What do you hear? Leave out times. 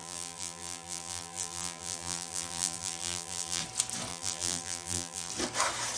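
Carving knife slicing through a prime rib roast's seasoned crust on a wooden cutting board, a dense run of small crisp crackles and scrapes as the blade saws back and forth.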